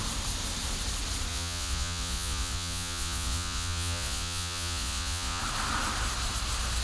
Yuemei Zlementary School, Guanshan Township - Cicadas sound
Cicadas sound, Birdsong, Traffic Sound
Guanshan Township, 月眉